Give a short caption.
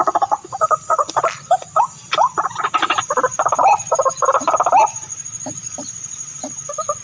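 White-breasted waterhens calling in quick runs of rough, croaking notes.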